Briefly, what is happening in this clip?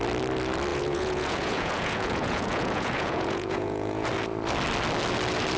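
Small single-cylinder four-stroke engine of a CRF50-based pit bike with an FMF pipe, ridden hard, with wind rush on the microphone.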